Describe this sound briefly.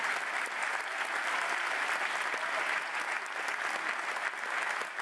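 Audience applauding steadily, with some voices mixed in.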